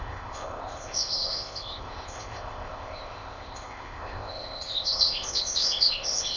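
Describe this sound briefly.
Small songbirds singing in woodland: long, rapid, high trilling and twittering phrases in three spells with short lulls between, over a faint steady hiss.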